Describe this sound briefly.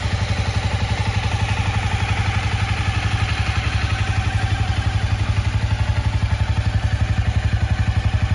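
Honda CB250F's single-cylinder engine idling steadily.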